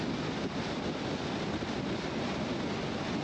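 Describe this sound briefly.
Steady road and wind noise of a vehicle cruising at highway speed: an even rushing hiss over a low tyre rumble.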